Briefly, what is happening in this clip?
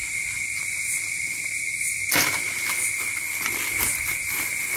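Steady, high-pitched insect drone running without a break.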